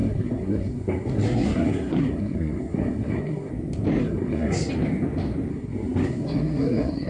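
Fireworks going off across a city: a continuous rumble of many explosions with sharper bangs scattered through it, the loudest about one and a half seconds in and again near the middle. A thin high whistle, slowly falling in pitch, comes in near the end.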